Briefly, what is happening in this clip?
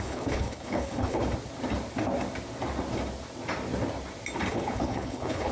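Siemens iQ700 front-loading washing machine in the wash phase of a 60 °C whites programme.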